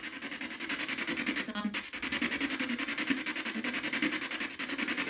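Spirit box radio sweeping through stations, played through a small speaker: a steady, rapidly chopped hiss of static, with a brief voice-like snatch about one and a half seconds in.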